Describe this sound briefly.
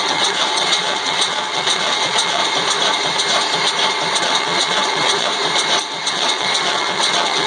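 Old single-cylinder stationary 'black' diesel engine with a heavy flywheel running steadily, with a dense mechanical clatter.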